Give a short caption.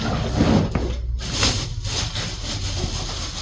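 Thin plastic grocery bags rustling and crinkling as they are handled and unpacked.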